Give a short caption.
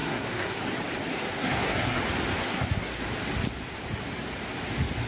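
Heavy rain pouring steadily, with wind gusting against the microphone.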